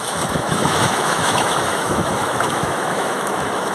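Waves washing at the water's edge: a steady rush of water.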